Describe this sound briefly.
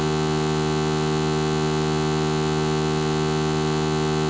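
Steady electrical mains hum: an unchanging buzz with a strong low tone and a dense stack of overtones, with no other sound.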